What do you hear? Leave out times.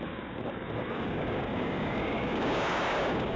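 Tamiya TT-01 electric RC car running flat out on asphalt, heard loud and harsh from the camera riding on its body: a dense rush of motor and drivetrain whine with tyre noise.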